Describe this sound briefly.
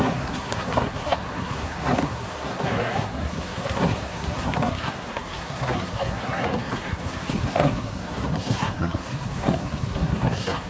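Wind rumbling on the microphone beside a racing rowing eight.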